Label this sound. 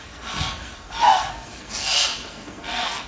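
gasping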